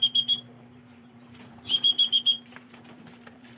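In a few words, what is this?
whistle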